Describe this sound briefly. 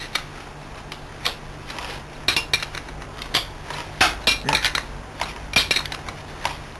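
Irregular sharp metal-on-metal clinks and clicks of a wrench and bar working the rotor retaining bolt, fitted with a spring washer, on the shaft of a Bitzer semi-hermetic compressor motor.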